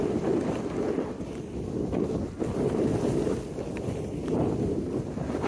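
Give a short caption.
Rushing wind noise on the microphone mixed with the hiss and scrape of sliding over snow while riding downhill, swelling and fading unevenly with no steady tone.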